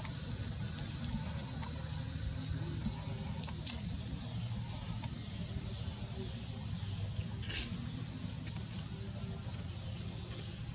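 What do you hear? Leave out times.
Steady high-pitched drone of insects holding one unbroken tone, over a low background rumble.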